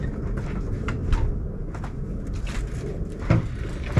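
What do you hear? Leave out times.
Scattered small clicks, knocks and rustles of hands working with clips and a string of Christmas lights.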